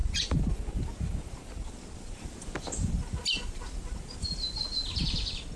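Small caged songbirds calling: two sharp, high chirps about three seconds apart, then a short buzzy trill near the end, over a faint low rumble.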